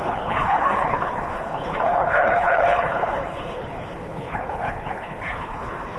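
Dog barking and yelping, drawn-out barks every second or two, echoing in a large indoor arena.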